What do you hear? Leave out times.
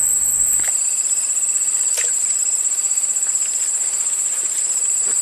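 Insect chorus: a steady, high-pitched trill with a pulsing shimmer above it.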